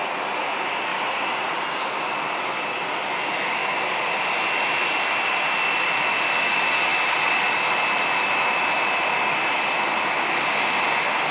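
Airbus A320-232's IAE V2500 turbofan jet engines running at low taxi thrust: a steady rushing hiss with a high whine on top, growing slightly louder about halfway through.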